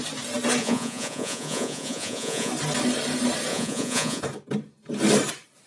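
Cordless drill cutting through a plywood panel with a hole saw: a steady motor whir with the teeth rasping through the wood, stopping about four seconds in. Two short bursts of the drill follow.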